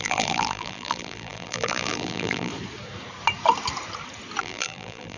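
Rose milk poured from a metal ladle into a glass jar and splashing back into the pot, with a few sharp clinks.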